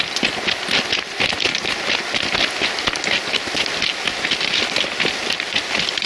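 Footsteps crunching on railway track ballast: a dense, irregular run of crisp clicks and crunches.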